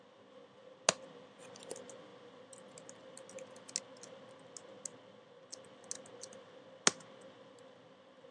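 Typing on a computer keyboard: a run of light key clicks, with two louder keystrokes, one about a second in and one near the end, as the Enter key is struck to submit each line.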